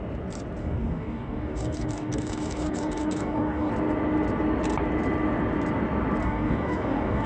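Jet engines of a large airliner running at taxi power: a steady drone with a held whine that slowly grows louder. A single sharp click about four and a half seconds in.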